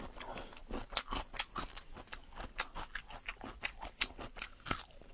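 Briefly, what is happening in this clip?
Close-miked biting and chewing of a raw young baby corn cob: many short, crisp crunches in quick irregular succession.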